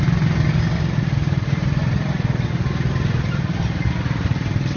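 A small engine idling steadily with a low, even hum.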